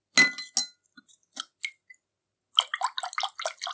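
Steel tweezers clink twice against a glass dish while lifting small steel parts out of bluing solution, followed by a few light taps. Near the end, a part is swished and splashed in a tub of cold rinse water, a quick run of wet splashes.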